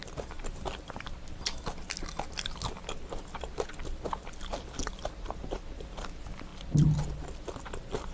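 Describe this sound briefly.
Close-miked chewing of raw trout and spicy dressed vegetables: a steady run of quick wet mouth clicks and small crunches.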